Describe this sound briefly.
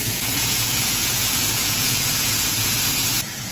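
Minced pork sizzling in a hot non-stick frying pan.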